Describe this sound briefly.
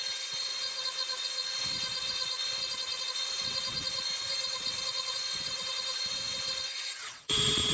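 Handheld rotary tool with a small round burr whining steadily at high speed as it carves dimples into a wooden spoon handle, the burr's repeated bites into the wood adding a rough, uneven chatter underneath.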